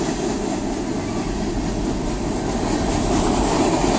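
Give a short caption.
Freight train of tank cars and covered hopper cars rolling past at close range, the wheels clicking steadily over the rails, its loudness rising and falling slowly as the cars go by.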